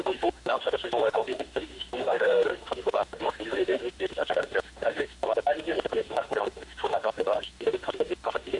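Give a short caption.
Speech only: a voice over a telephone line, cut off above the speech range, with a steady low hum underneath.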